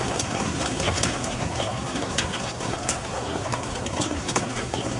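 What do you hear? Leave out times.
Hailstones falling steadily in a dense patter, thick with sharp clicks of stones striking hard surfaces.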